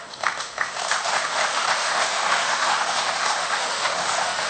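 Audience applauding: a few scattered claps at first, quickly filling in to steady clapping.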